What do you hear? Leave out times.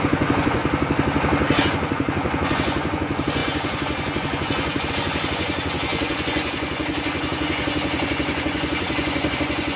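Engine-driven circular sawmill running steadily, its blade ripping coconut wood into beams; the machine sound is continuous and even throughout.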